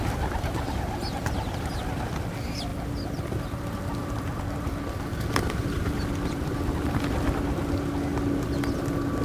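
A flock of pigeons cooing, with short high chirps of other birds here and there and one sharp click a little over halfway through. A faint steady hum runs underneath.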